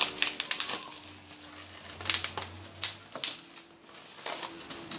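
Plastic packaging crinkling and crackling as a courier pouch is torn open and a bubble-wrapped box is pulled out and handled.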